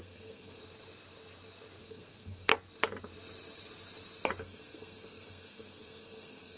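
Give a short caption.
Nabe pot of broth with grated daikon, oysters and seri boiling.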